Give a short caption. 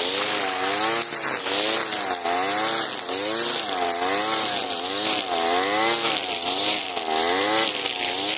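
Alpina Star 55DP two-stroke petrol brushcutter running at high speed, spinning 3 mm square trimmer line through tall grass.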